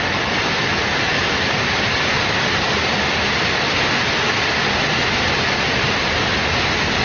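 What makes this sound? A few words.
rain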